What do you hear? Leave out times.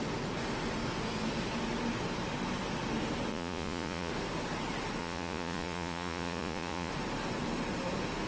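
Street traffic and tram noise heard from the upper deck of a double-decker electric tram: a steady mix of engine and road noise.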